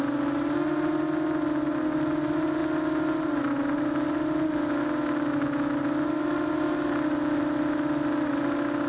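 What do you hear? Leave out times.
ZMR250 quadcopter's brushless motors and propellers whining steadily, heard from a camera mounted on the drone. The pitch wavers a little with throttle.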